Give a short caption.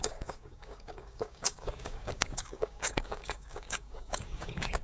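Close-miked chewing and biting of a soft rolled spring pancake (chunbing), a steady run of irregular mouth clicks and smacks.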